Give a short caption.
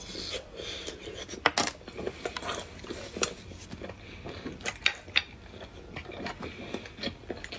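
Close-miked eating sounds of a person chewing cooked whelk meat.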